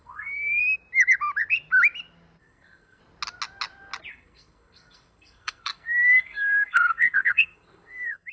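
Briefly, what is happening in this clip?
White-rumped shama singing.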